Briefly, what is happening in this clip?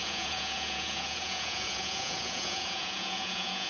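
Electric angle grinder with a cut-off wheel cutting through a steel bracket.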